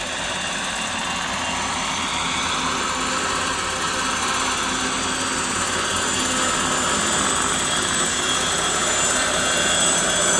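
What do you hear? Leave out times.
Large radio-controlled scale model Lama helicopter flying past low: rotor noise with a steady high-pitched whine from its drive, growing louder as it comes closer.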